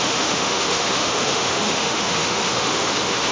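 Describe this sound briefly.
Steady rain falling on forest leaves: an even, continuous hiss with scattered individual drop sounds.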